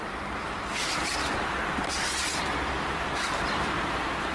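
Three short rustling, scraping noises, about a second in, around two seconds in and near three and a half seconds, over a faint steady hiss.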